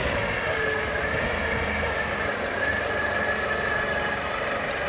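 Clark forklift driving, its engine running steadily with a thin high whine over a low rumble.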